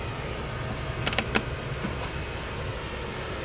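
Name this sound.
background rumble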